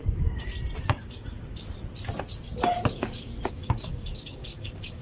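Basketball bouncing on a packed-dirt court: a few separate thuds as it is dropped and dribbled, over a low steady outdoor rumble.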